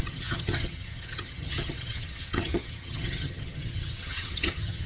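Metal spatula stirring and scraping dry vermicelli with egg and vegetables around an aluminium kadai, with a few sharper scrapes against the pan near the middle and end, over a low steady hum.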